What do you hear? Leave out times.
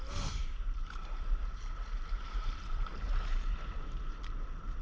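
Wind rumbling on an action camera's microphone close to the sea surface, with water sloshing and splashing around a paddleboard. A faint steady high tone runs underneath.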